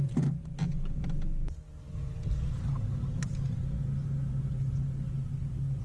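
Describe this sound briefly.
Bass boat's electric trolling motor running at the bow, a steady low hum.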